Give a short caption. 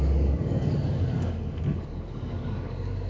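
Diesel engine of an unladen truck pulling along the highway.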